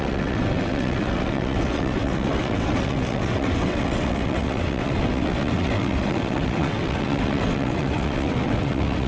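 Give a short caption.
CSX freight train's double-stack container well cars rolling past, a loud steady rolling noise of steel wheels on the rails.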